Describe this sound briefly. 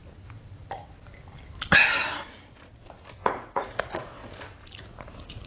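Close-up eating sounds of a person slurping and chewing bakmi noodles, with many short wet mouth clicks.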